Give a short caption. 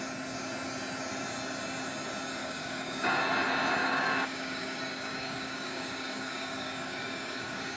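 Electric heat gun running steadily: a continuous blowing rush with a low motor hum, drying stencilled primer paste on the cards.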